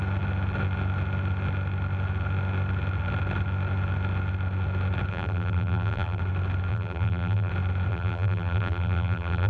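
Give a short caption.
Bullit Hunt 125 cc motorcycle engine running while riding.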